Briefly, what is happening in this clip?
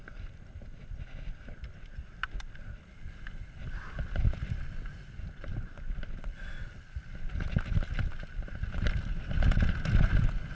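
Wind rushing over an action camera's microphone on a YT Capra mountain bike riding down a dirt trail, with the tyres rumbling and the bike rattling over the ground.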